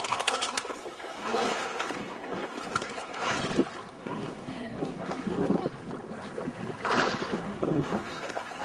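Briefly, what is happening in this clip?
Sea water splashing and lapping against the side of a boat, with scattered small splashes.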